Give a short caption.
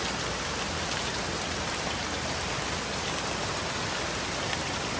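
Steady rain: an even hiss of falling rain with small drop ticks here and there, fairly quiet.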